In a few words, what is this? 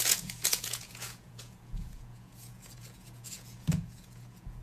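card pack wrapper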